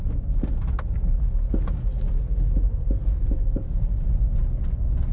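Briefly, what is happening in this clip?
In-cabin sound of a 2001 Citroën Berlingo's 1.9-litre four-cylinder diesel and tyres on an unpaved track: a steady low rumble with frequent small clicks and rattles.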